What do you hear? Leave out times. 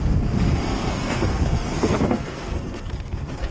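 Wind buffeting the camera microphone over the rumble and rattle of a Haibike AllMtn 3 electric mountain bike descending a dirt trail at speed.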